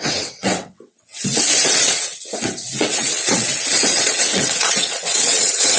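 Plastic shopping bag and packaging rustling and crinkling as groceries are pulled out. A few short handling sounds come first, then a brief pause about a second in, then continuous rustling.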